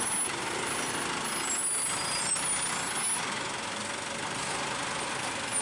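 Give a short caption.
Heavy box truck rolling slowly over a railway level crossing amid mixed traffic, its engine and tyres giving a steady rumble.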